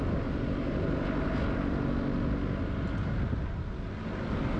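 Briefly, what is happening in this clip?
Four-wheel-drive vehicle being driven on a soft sand track: the engine runs with its revs changing up and down, over a dense rumble of tyre and wind noise.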